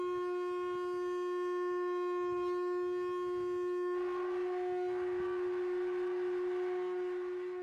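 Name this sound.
conch shell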